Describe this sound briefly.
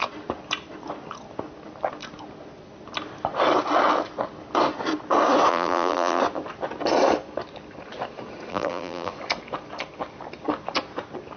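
Close-miked chewing of rubbery octopus, with a steady run of wet mouth clicks and smacks.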